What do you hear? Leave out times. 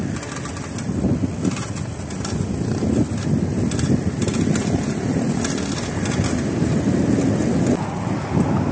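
Wind rushing over a handlebar-mounted camera's microphone, with road noise, as a bicycle rolls along a paved road.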